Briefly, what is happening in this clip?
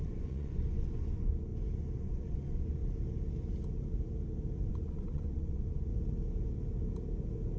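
A car driven slowly along a narrow lane, heard from inside the cabin: a steady low engine and road rumble with a faint hum and the occasional faint click.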